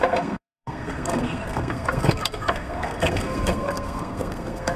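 Lollipop vending machine's mechanism working, with irregular clicking and rattling as it moves the lollipops through the glass case toward the out chute. The sound drops out briefly just under a second in.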